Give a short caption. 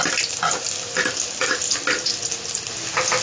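Sliced onion sizzling in hot oil in a metal kadai, with a slotted metal spatula scraping and clinking against the pan as it is stirred.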